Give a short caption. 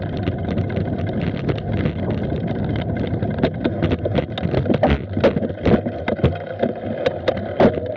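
Mountain bike ridden fast over a forest dirt trail, heard from a camera on the bike or rider: tyres rolling over dirt and roots with frequent sharp knocks and rattles from the bike, over a rumble of wind and motion noise on the microphone.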